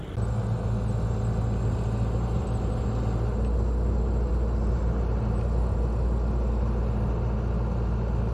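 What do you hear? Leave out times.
CAT 311 hydraulic excavator's diesel engine running steadily under load as the machine lifts a log on a chain.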